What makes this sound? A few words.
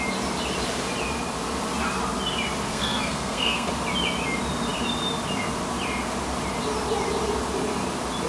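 ambient noise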